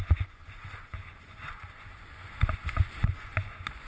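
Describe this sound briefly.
Skis running over snow, with wind rushing on a head-mounted camera's microphone.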